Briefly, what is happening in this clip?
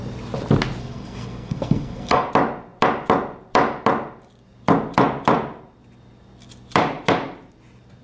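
Metal bar clamps clicking and knocking against wood as they are set and tightened on glued wooden strips, over a steady low hum.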